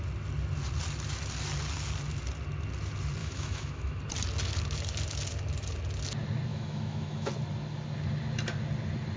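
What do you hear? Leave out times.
Thin plastic produce bags rustling and crinkling in irregular bursts as they are handled, over a steady low hum.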